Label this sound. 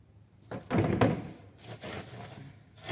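seed screen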